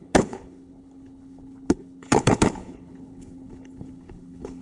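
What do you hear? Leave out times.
AR-pattern carbine firing rapid strings of shots, many in quick pairs and triplets.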